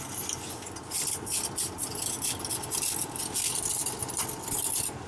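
Aluminium foil crinkling and rustling as it is pulled open with metal kitchen tongs, with light clicks of the tongs against the metal baking pan.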